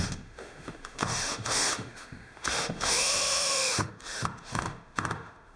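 Cordless drill driving screws through a cedar ledger board into a wall stud, in several separate trigger bursts, the motor whining up and down in pitch with each. The longest run comes about three seconds in and lasts about a second.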